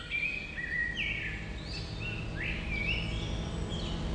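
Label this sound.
soundtrack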